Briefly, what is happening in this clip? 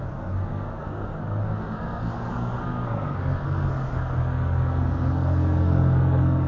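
City street traffic: vehicle engines running as cars and trucks pass through the intersection.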